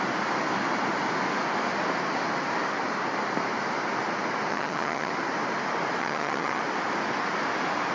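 Steady wash of surf breaking at the shoreline, with wind on the microphone.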